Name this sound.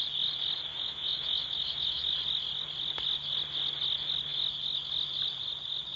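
cricket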